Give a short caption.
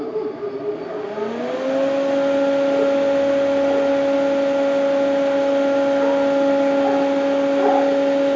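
Robinair 15600 rotary-vane vacuum pump, fitted as the replacement pump in a Robinair Cooltech 34134Z A/C recycling machine, starting up to pull a vacuum: a click.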